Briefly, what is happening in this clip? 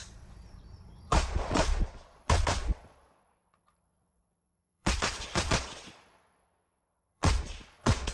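Gunshots from a pistol and a rifle, fired in quick pairs and short strings with pauses between them, each shot echoing briefly.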